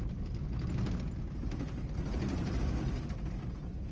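A vehicle's engine running steadily as it travels, with a heavy low rumble.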